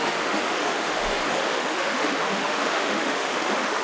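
Shallow, rocky trout creek running over riffles: a steady, even rush of flowing water.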